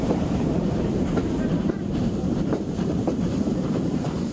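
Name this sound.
steam train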